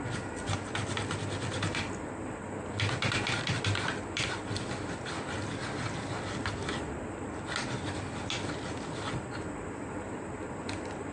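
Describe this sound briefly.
A cloth rubbing over an LED board on a metal plate, with scratchy wiping and irregular clicks and knocks as the board and plate shift on the bench.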